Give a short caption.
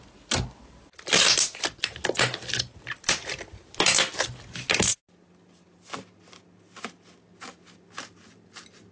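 Hands poking, pressing and squeezing slime: a long run of sticky clicks, pops and squelches.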